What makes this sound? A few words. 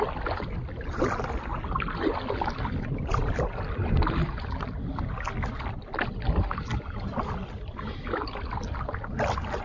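kayak paddling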